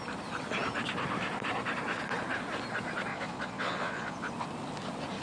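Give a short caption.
Two dogs play-wrestling, panting and snuffling in short irregular bursts.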